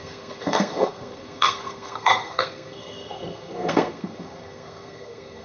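Metal kitchen utensils knocking and clinking against pans and the steel gas stove: a scattering of separate clanks, the sharpest a little over one and a half seconds in, over a faint steady hum.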